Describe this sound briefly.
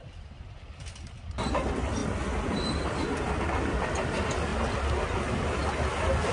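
Shantui DH17C2 crawler bulldozer working under load as it pushes stone. Its diesel engine drones steadily with a rapid clatter from the steel tracks and occasional short high squeaks.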